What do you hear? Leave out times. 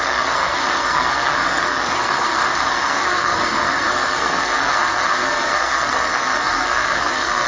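Two roll-up side curtain gear motors running steadily under power, an even mechanical hum with several steady tones.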